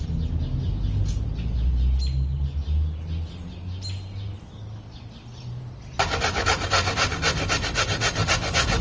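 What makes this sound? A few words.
box grater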